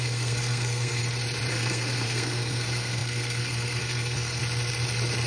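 Metal lathe running, its motor and drive giving a steady low hum while it turns down a small rod with a cutting tool.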